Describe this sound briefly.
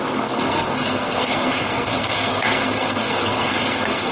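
Julienned ginger sizzling steadily in shallow hot oil in a wok, getting a little louder as it is stirred with a wooden spatula.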